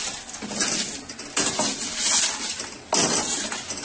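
A wooden spatula scraping dry-roasted bay leaves across and out of an aluminium kadai, in about four separate scraping strokes. The last stroke, about three seconds in, is the loudest.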